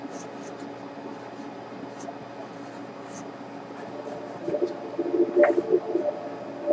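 Pencil sketching on a stretched canvas: faint scratching strokes. About four and a half seconds in, a louder, pitched sound comes in and keeps going.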